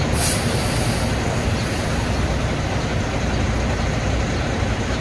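City street traffic: a steady rumble of passing vehicles, with a short hiss about half a second in.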